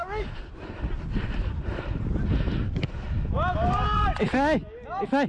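Players shouting on the pitch, briefly just after the start and loudest from about three to five seconds in, over steady wind rumble on a body-worn action camera's microphone as the wearer runs.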